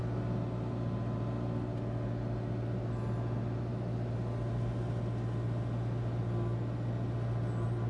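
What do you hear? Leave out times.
Kubota KX057-4 mini excavator's diesel engine running steadily under hydraulic load as the boom, bucket and thumb grab and lift a log.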